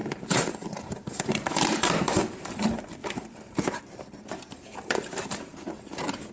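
A cardboard box and its duct tape being torn open by hand: irregular ripping and crackling, with a few louder tears about two seconds in.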